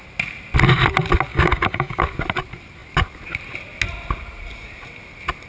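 Knocks and thuds of football play on artificial turf in an echoing indoor hall: a rapid flurry of sharp knocks, then one loud knock about three seconds in, followed by a few faint taps.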